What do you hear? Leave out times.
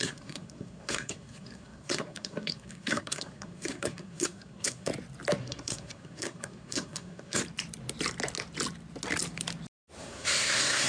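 Airy, bubbly slime being pressed and squished by hand in a plastic tub, giving off many small crackling pops as trapped air bursts.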